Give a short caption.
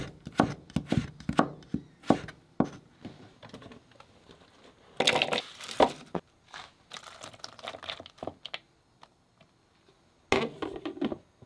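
Kitchen knife cutting carrot and komatsuna on a cutting board.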